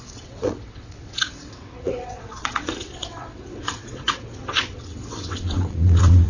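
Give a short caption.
Close-up chewing and biting of barbecued chicken, with many short sharp wet mouth clicks and crunches.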